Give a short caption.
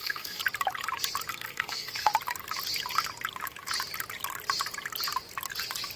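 Water welling up through a hole in a rusty metal plate and spilling over it, bubbling and trickling.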